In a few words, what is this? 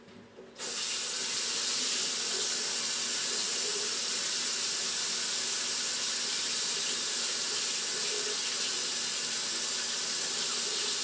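water tap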